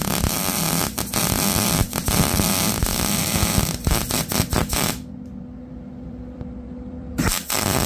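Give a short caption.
Wire-feed welder arc crackling as a steel plate is welded onto a mower deck, in five runs.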